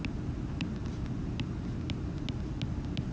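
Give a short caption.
Stylus tip tapping and sliding on a tablet's glass screen during handwriting.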